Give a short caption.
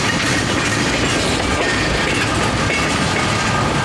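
Freight train tank cars rolling past close by: loud, steady wheel-on-rail noise with clickety-clack over the rail joints.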